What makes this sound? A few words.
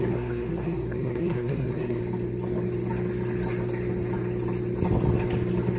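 hum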